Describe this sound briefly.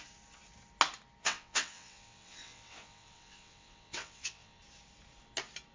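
Metal offset spatula and scraper clicking and tapping against each other and the stone slab while molten chocolate is worked for tempering. The sharp clicks come at irregular intervals, about a dozen of them, over a faint steady hum.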